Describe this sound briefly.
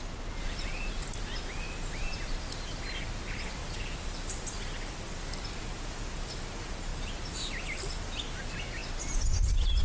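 Small songbirds calling and chirping in short, high notes, scattered throughout.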